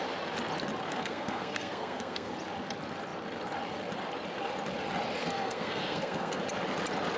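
Ride-on miniature railway train rolling along the track: a steady rumble of wheels on rails with scattered light clicks.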